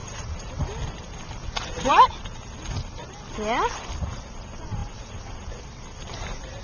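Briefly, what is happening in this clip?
Riding noise from a bicycle on a rough road, recorded on a handheld camera: a steady rumble with wind buffeting the microphone and scattered rattles and knocks.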